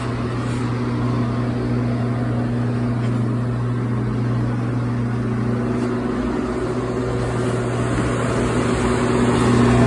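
A steady low mechanical hum, swelling slightly about nine and a half seconds in.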